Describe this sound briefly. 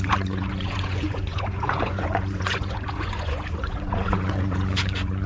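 Water splashing and lapping around a kayak as it is paddled, in irregular small splashes, over a steady low hum.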